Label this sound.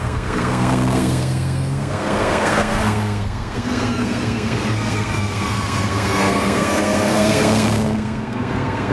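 car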